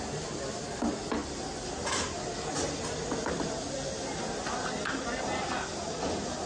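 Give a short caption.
Busy restaurant kitchen ambience: background voices and a steady clatter, with scattered sharp knocks and clinks of utensils.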